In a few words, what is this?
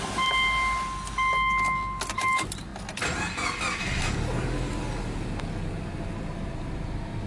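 car engine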